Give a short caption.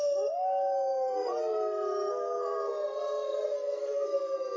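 Gray wolves howling in chorus.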